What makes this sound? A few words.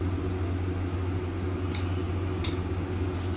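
motor hum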